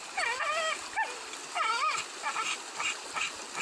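Pit bull whining in high cries that rise and fall, breaking into short whimpers about three a second in the second half, eager for the fish the man has caught.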